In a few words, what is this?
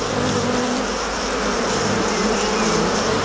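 honeybees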